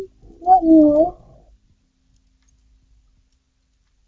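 A person's short wordless vocal sound in two parts in the first second and a half: a held note, then a wavering one. The rest is near silence.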